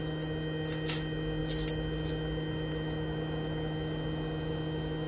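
Steady low hum of the powered-on laser engraver, with a short metallic clink about a second in.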